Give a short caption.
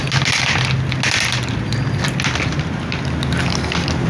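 Several cats crunching dry kibble, a quick run of crisp crunches and clicks.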